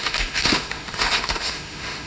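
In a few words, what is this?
paper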